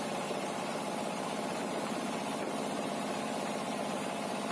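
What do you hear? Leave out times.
A homemade table circular saw driven by a single-cylinder diesel (dompeng) engine, running steadily throughout.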